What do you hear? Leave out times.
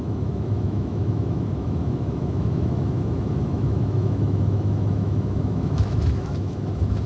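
Steady low rumble of an airliner's engines and airflow heard inside the passenger cabin as the plane lands.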